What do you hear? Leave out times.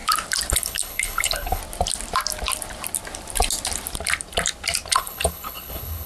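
Wire whisk beating eggs, mayonnaise and yogurt in a glass bowl.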